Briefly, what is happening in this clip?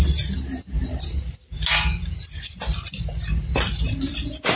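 Knife blade scraping and knocking against a pangasius catfish in a stainless steel bowl as the fish is cleaned: irregular sharp clicks and short scraping strokes.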